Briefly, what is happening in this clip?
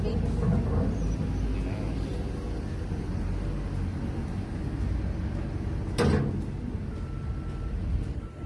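A vehicle engine running with a steady low rumble.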